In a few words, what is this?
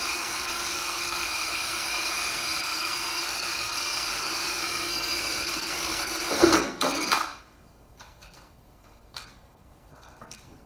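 power drill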